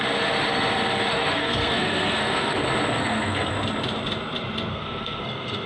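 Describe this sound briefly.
Warco 280 metal lathe running steadily, its drive humming with a thin high whine, as it turns a brass piston.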